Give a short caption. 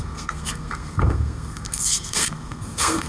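Handling noise from a Bell & Howell 624 8mm movie camera: scattered sharp clicks.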